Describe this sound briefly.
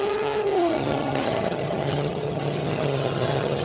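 Demolition derby car's engine running loud through upright open exhaust pipes.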